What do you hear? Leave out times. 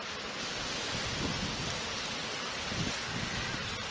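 Steady hiss of falling rain.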